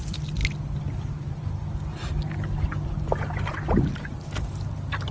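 Light water splashes and drips around a canoe on a lake as a wooden paddle is worked and a cat paws at the surface, over a low steady rumble.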